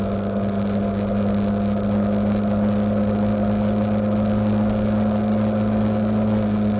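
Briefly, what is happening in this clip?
SYM 600 maxi-scooter's engine running under way.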